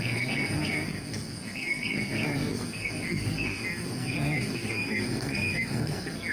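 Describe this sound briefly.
Hummingbirds hovering and darting around a feeder, their wings humming and fluttering, with repeated runs of short, quick bird chirps. A steady high-pitched insect drone sits under it.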